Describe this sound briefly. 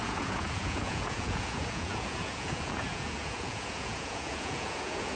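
Fast glacial mountain river rushing over boulder rapids, a steady white-water rush, with wind gusting on the microphone a few times.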